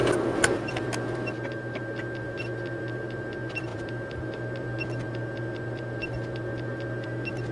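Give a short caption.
Bench test equipment giving a low, steady electrical hum and a faint high whine.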